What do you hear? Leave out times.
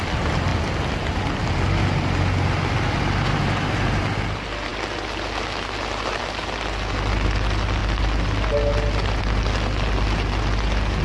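The River Roch in flood, fast high water rushing through its walled town-centre channel with a steady wash of noise. Underneath, the low hum of bus and traffic engines comes and goes.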